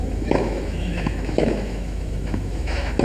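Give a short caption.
Tennis ball struck by racquets in a rally.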